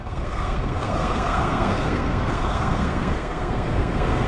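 Wind rushing over the microphone and tyres rumbling across grass as an electric dirt bike rides fast over a field, a steady loud noise with no engine note.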